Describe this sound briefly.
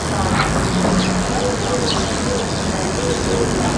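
Crickets chirping faintly in short, scattered chirps over a low steady hum.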